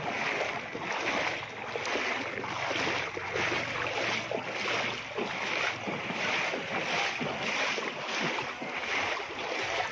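Footsteps wading through shin-deep muddy floodwater, a slosh and swish of water with each stride, about three strides every two seconds.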